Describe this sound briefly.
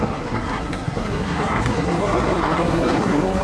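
Short heritage train passing by, its wheels clicking over the rail joints.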